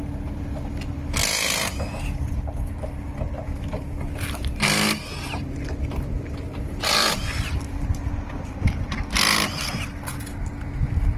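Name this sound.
impact wrench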